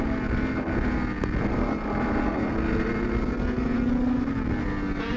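Snowmobile engine running steadily while riding along a trail, heard from the rider's own sled, over a low rumble of wind noise on the microphone. The engine note dips slightly about one and a half seconds in and rises a little near the end.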